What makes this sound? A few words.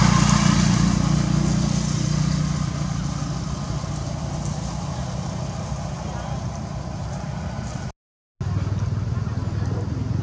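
motor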